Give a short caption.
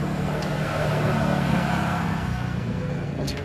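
A motor vehicle's engine passing by.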